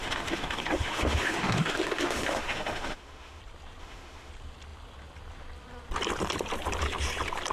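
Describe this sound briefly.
Pigs feeding from a log trough, chewing and slurping chopped wet feed with a busy crackling of munching noises.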